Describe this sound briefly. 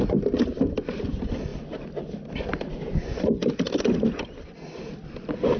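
Irregular knocks, bumps and rustles aboard a plastic sit-on fishing kayak as the angler shifts about in the seat.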